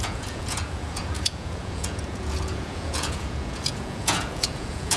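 Mantis shrimp grilling on a metal grate over charcoal: irregular sharp pops and crackles, the strongest about four and five seconds in, over a steady low rumble.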